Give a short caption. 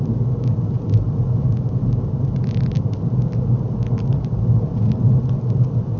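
Steady low rumble of a car's engine and tyres, heard from inside the cabin while driving along a street.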